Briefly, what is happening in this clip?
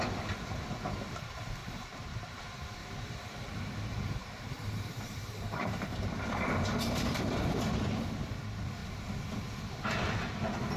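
Volvo EC210 crawler excavator at work, its diesel engine running steadily.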